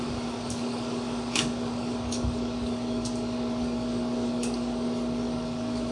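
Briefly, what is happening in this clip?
Steady electrical hum of a running household appliance such as a fan, under a few short clicks and knocks from eating at the table.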